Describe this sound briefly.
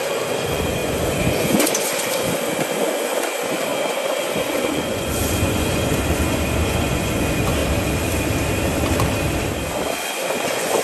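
A gas wok burner runs under a wok of seafood broth at a rolling boil, giving a steady rushing hiss with bubbling.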